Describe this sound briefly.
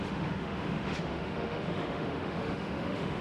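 Heavy tracked excavators working on a demolition site: a steady loud drone of diesel engines and machinery.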